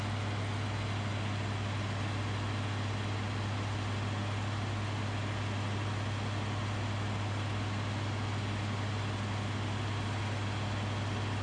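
Bizon Rekord Z058 combine harvester's six-cylinder SW-680 diesel engine running at a steady speed, with a strong low hum.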